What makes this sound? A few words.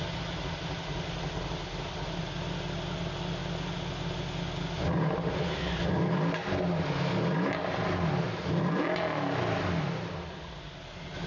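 car exhaust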